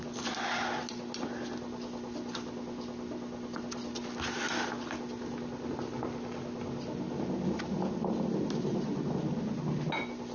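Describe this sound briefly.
Small handling sounds of a steel ruler and pencil on a leather strap over a cutting mat: scattered light clicks and taps as the ruler is shifted and set down, with a few brief scraping rubs as it slides and the pencil marks hole positions.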